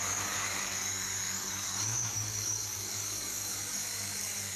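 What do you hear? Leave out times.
Large agricultural spray multirotor drone flying on a test flight after repair of a failed ESC: its motors and propellers give a steady hum with a high whine on top.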